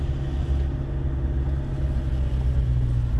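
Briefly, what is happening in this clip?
Car driving, heard from inside the cabin: a steady low engine and road rumble with slowly shifting engine tones.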